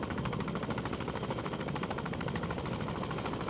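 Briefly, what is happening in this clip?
CH-46 Sea Knight tandem-rotor helicopter running with its rotors turning: a fast, even rotor beat with a steady high whine over it.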